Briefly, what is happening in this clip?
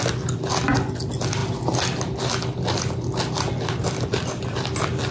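Close-up chewing of puffed rice mixed with coconut and sugar: a dense, irregular run of small crunches, with a steady low hum underneath.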